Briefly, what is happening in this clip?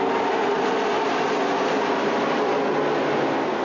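A pack of dirt-track race trucks running on the oval, several engines blending into one steady, loud sound.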